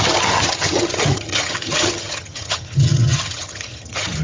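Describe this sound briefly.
Plastic wrap crinkling and rustling as hands pull plastic-bagged light-fixture parts and a metal bracket out of a foam-lined cardboard box, in uneven handfuls with short sharp crackles.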